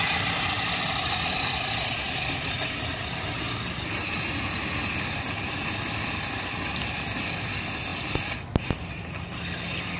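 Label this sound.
RC car motor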